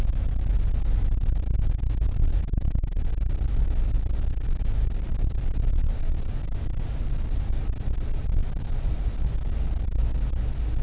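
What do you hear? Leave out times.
Loud, steady low rumble of a bus in motion, heard from inside the bus: engine and road noise.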